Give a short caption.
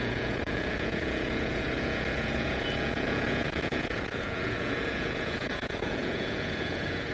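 A TVS Apache RR 310's single-cylinder engine runs steadily under road and wind noise while riding through town traffic. Vehicle horns honk over it.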